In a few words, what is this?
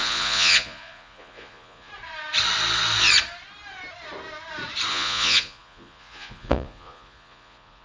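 cordless drill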